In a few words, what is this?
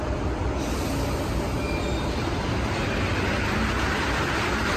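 metro train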